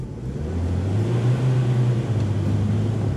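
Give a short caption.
Pickup truck engine revving hard as it spins donuts on loose dirt.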